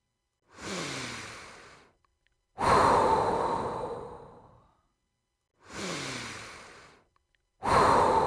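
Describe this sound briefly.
Slow, deep guided breathing.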